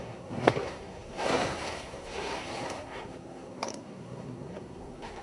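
Snow crunching and scraping as plastic maple sap tubing is pulled and broken free of the snow, with a few sharp snaps and two longer crunching rushes near the middle.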